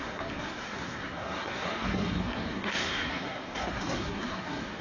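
Youth ice hockey game noise in a rink: a steady hiss of play and arena ambience, with a heavy thud about two seconds in and a sharp crack just under a second later.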